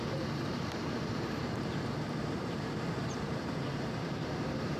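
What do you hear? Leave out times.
Steady vehicle noise, even and unchanging.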